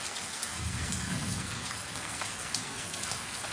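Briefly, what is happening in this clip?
Heavy rain falling steadily, with sharp individual drops hitting.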